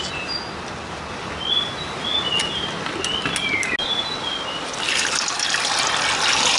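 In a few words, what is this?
pouring water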